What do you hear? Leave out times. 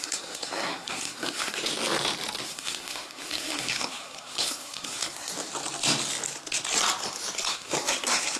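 Plastic shrink wrap and paper packaging on a sealed trading-card box being torn off and crinkled, with scattered clicks from the cardboard box being handled. It comes in irregular spells.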